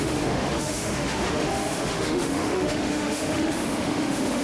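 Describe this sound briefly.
Empty autorack freight cars rolling past: a steady rumble and rattle of steel wheels on rail, with a wavering wheel squeal that comes and goes.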